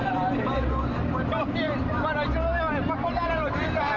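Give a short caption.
Men's voices talking over the steady low drone of a bus engine, heard from inside the bus.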